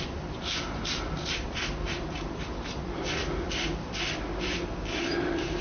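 Blackland Osprey adjustable safety razor with a Gillette Rubie blade scraping through lathered stubble in short, quick strokes, about two or three a second: the faint rasp of the blade cutting whiskers.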